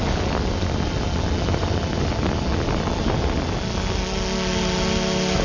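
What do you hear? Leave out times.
Multirotor drone's motors and propellers buzzing steadily, with wind rushing over the camera's microphone.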